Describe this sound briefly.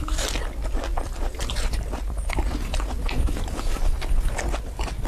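Raw apples being bitten and chewed with mouth close to the microphone: irregular crisp crunches, over a steady low hum.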